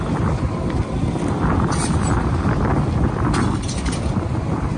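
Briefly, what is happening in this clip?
Wind buffeting the microphone, a rough, fluctuating low rumble.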